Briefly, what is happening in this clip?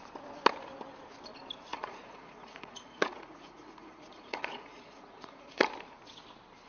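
Tennis rally.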